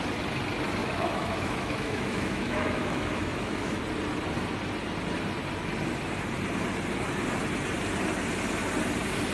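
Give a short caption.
Industrial A4 paper sheeting machine running steadily, feeding paper from the roll through its slitting wheels and cutting it into sheets: an even mechanical noise with a steady low hum.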